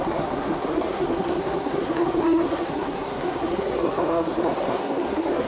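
Boeing 787-8's jet engines idling as the airliner taxis onto the runway: a steady, even whine over a low rush of noise.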